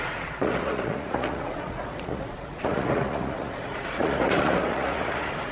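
Fireworks going off: several separate bangs a second or so apart, each trailing off in a rumble.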